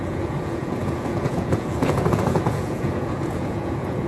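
Low steady room hum, with faint rustling and a run of light clicks about halfway through as a laptop is picked up and handled.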